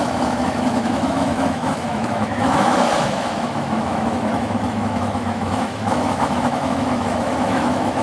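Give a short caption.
A Ford pickup pull truck's engine running steadily at low speed as the truck creeps across the dirt track.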